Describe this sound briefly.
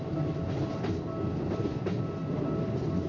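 Keikyu 2100 series electric train running close past a level crossing: a steady rumble with frequent wheel clacks over rail joints. A level-crossing warning bell keeps ringing over it throughout.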